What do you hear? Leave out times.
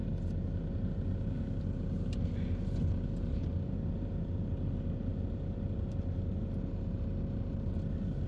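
Steady low rumble inside a car's cabin, its engine running as it creeps along in slow traffic, with a steady hum and a few faint ticks.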